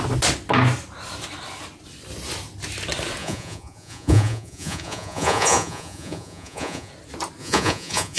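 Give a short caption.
Two clusters of thumps and knocks.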